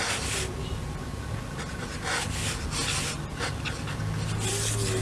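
Fountain pen nib scratching across paper in a handful of short strokes while a signature is written, over a faint low hum.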